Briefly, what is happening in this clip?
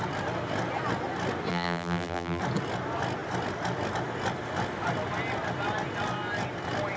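Pulling tractor's engine running at idle while hooked to the sled, under a background of people talking.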